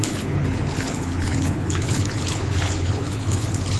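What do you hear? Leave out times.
A hand gently squeezing and mixing wet raw ground-chicken mince in a glass bowl: faint, soft squelching with many small ticks, over a low steady hum.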